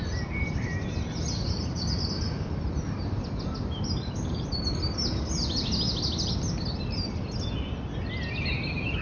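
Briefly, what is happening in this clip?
Woodland songbirds singing in short, repeated phrases and trills, with a few phrases coming close together now and then, over a steady low background noise.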